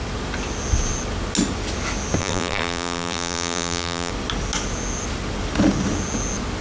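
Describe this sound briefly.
Small magnetic toy pieces clicking as they are set onto a magnetic ornament stand and onto each other.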